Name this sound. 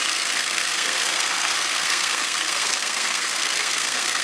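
sewing machine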